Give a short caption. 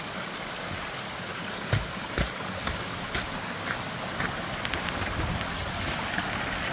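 Rushing creek water, growing steadily louder.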